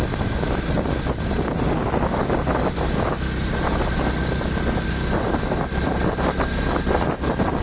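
Motorcycle engine running on the move, with wind rushing over the microphone; a thin steady whine sits over it and stops about seven seconds in.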